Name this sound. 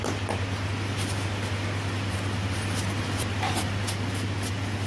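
clicks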